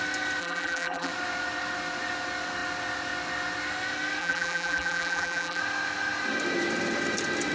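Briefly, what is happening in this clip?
CNC lathe running a G71 roughing cycle: a steady whine from the spindle drive that shifts in pitch a few times, mostly upward, with scattered fine ticks of the tool taking a roughing pass.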